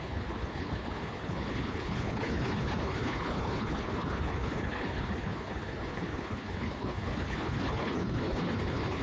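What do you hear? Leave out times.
Small sea waves breaking and washing up on a sandy shore.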